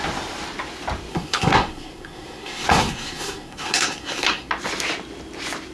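Scattered knocks, clinks and rustling as a tangled bundle of electrical wires is handled and pulled up a wooden wall, with about half a dozen sharper knocks among the rustling.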